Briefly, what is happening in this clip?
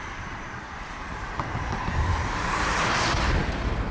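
A car passing close by.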